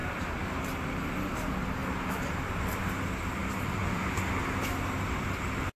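Steady car engine hum and road noise of cars moving slowly. The sound drops out briefly about six seconds in and resumes much the same.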